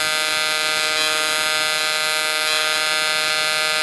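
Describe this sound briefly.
AC TIG welding arc on aluminum: a steady electric buzz, held without a break while the bead is laid.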